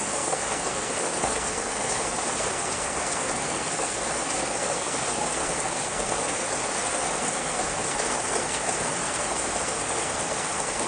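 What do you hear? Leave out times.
Steady rain falling on the leaves of trees and garden plants: an even, unbroken hiss that holds at the same level throughout.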